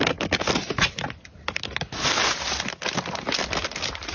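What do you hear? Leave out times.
Plastic packaging crinkling and crackling as bags are handled and pushed into place, with dense small clicks and rustles.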